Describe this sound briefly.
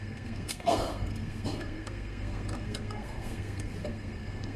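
Small metallic clicks and taps of a folding multi-tool's hex key and a steel brake cable being handled at a bicycle brake's cable-clamp bolt while the brake is adjusted. The clicks are scattered and irregular, over a steady low hum.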